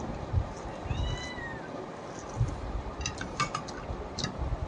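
Domestic cat meowing once, a short high call about a second in that drops in pitch at its end. A few light clinks and clicks follow.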